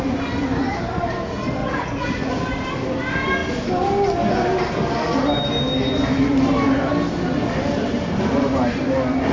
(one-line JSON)
{"title": "The Home Depot Emeryville 5", "date": "2010-11-18 03:10:00", "description": "The Home Depot Emeryville", "latitude": "37.83", "longitude": "-122.28", "altitude": "8", "timezone": "US/Pacific"}